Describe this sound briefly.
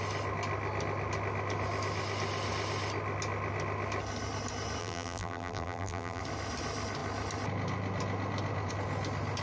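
A machine motor running with a steady hum and scattered light ticks.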